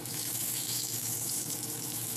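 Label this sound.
frying meat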